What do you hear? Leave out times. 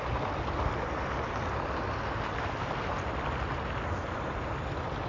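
Fountain jets splashing steadily into a shallow pool, a constant rushing of water.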